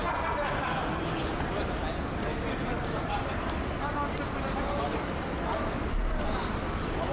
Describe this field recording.
urban soundtrack at alexanderplatz, 1st floor above the rickshaw taxi stand. sounds from various sources - pedestrians, metro tram, train - changing at different speeds. 14.06.2008, 18:20